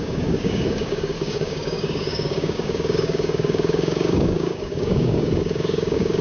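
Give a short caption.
Motorcycle engine running steadily at low speed in stop-and-go traffic, heard from the rider's position, with short honks of other vehicles' horns now and then.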